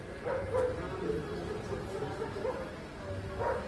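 A dog whining and yipping in a series of short, high cries.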